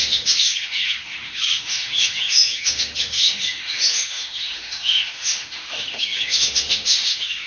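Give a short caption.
Small birds chirping and twittering continuously, many short high calls overlapping, with rustling.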